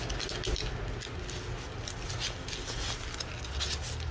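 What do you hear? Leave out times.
Plastic piping bag crinkling as gloved hands twist and tie off its filled end: a faint, irregular run of small crackles.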